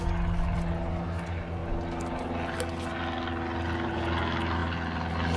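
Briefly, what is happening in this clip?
Propeller airplane passing overhead.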